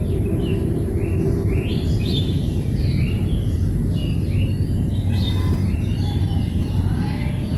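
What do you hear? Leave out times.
Birds chirping in quick, short calls, many in a row, over a steady low background hum.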